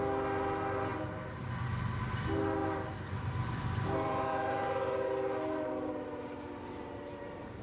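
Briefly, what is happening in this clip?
Diesel freight locomotive's Nathan K5HL five-chime horn blowing the long, long, short, long grade-crossing signal as the train approaches.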